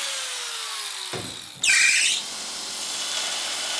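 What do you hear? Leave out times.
An angle grinder's cut-off disc cutting through a steel blade blank held in a vise, with a high hissing grind.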